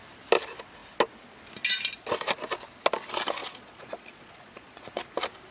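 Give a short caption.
Irregular sharp clacks and knocks of rocks and dry sticks being handled and set down on the ground while a small stone fire pit is laid for a campfire, some coming in quick clusters.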